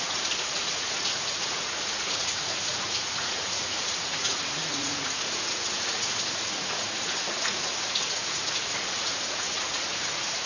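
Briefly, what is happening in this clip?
Steady rain falling on hard surfaces: a continuous hiss with scattered drop ticks.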